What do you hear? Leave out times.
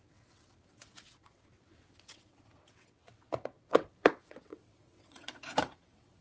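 Cardstock and paper card layers being handled and set down on a craft mat, making scattered light taps, clicks and rustles.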